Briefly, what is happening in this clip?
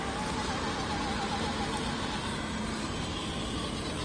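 Electric motor and drivetrain gears of an RGT EX86100 radio-controlled rock crawler whining as it creeps over a dirt trail, the pitch wavering up and down.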